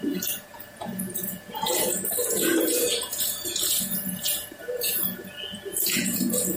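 Fingers squishing and mixing basmati rice into chicken curry gravy on a steel plate: faint, irregular wet squelches.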